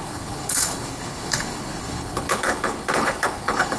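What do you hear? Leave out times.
Scattered small clicks and taps from hands and tools working screws and wire connectors on the TV's metal chassis and circuit board, coming irregularly in clusters.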